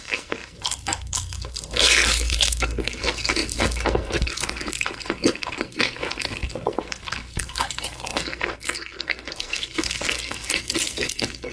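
Close-miked biting and chewing of crispy sauce-glazed Korean fried chicken: a loud crunchy bite about one and a half seconds in, then many small crunches of chewing.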